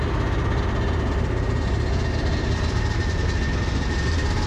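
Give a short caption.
Jet ski running on the water, its engine's steady low rumble mixed with rushing water and wind noise.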